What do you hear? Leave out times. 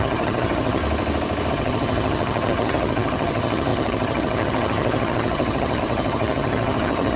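Diesel engine of a cement mixer running steadily as it drives the mixing drum.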